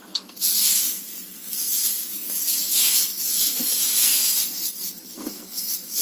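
Bedding rustling in irregular swishes as a blanket is pulled down and a bath blanket is spread over the bed, starting about half a second in.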